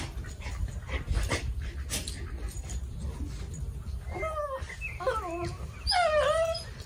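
Two beagles play-wrestling on grass: scuffling and rustling at first, then from about halfway through a run of high whining cries that bend up and down, loudest near the end.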